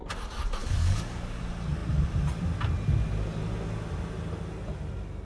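A car engine starting and running with a steady low rumble, opening with a sharp thump and a short rush of noise about half a second in.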